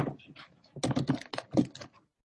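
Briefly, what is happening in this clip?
Typing on a laptop keyboard: quick runs of key clicks in three bursts, with short pauses between them.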